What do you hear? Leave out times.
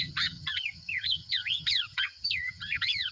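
Many small birds chirping rapidly and continuously: short, high, downward-sliding chirps overlapping one another, over a low fluttering rumble.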